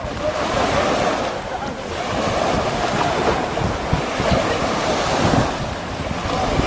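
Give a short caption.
Wind buffeting the microphone over small waves washing in the shallows.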